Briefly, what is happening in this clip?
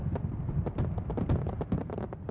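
Fireworks going off without a break: a dense run of booms and crackling, with sharp crackles scattered all through.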